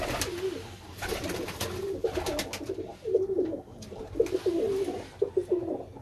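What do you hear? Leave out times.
Domestic pigeons cooing repeatedly in a loft, a low warbling coo again and again, with scattered clicks and rustles.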